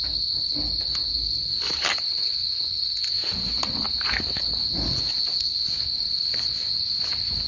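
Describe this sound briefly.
Steady high-pitched chorus of night insects shrilling without a break. Scattered soft clicks and shuffles sound over it.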